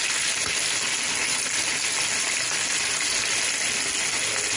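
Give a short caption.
Salmon fillets frying in butter in a nonstick pan: a steady sizzle, broken by a few sharp clicks.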